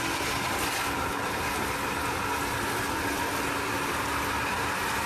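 A small motor humming steadily under a hiss of running water, as from a pump feeding a hose.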